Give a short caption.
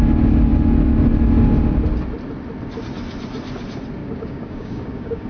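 Jet airliner cabin noise.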